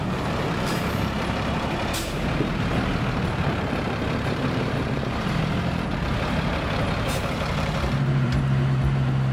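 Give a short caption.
Diesel engine of a Peterbilt flatbed truck running.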